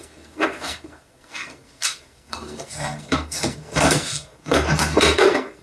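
Irregular plastic knocks, scrapes and rustling as a shop-vac hose is handled and pushed onto a 3D-printed ABS dust-collection adapter. The sound is loudest about four and a half seconds in.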